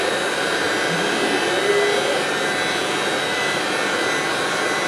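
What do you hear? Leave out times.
Siemens Vectron electric locomotive pulling a container train slowly past, with a whine from its traction motors that slowly rises in pitch and grows louder over the rumble of the train.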